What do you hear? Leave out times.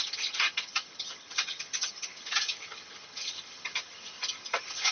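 Irregular clicks, taps and scrapes of a 4-foot LED shop light fixture and its screws being handled and fastened to a ceiling box.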